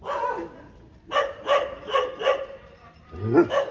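German shepherd whining and yelping in short high calls, about three a second in the middle, with a longer call near the start and one that rises and falls near the end: distress at being left behind.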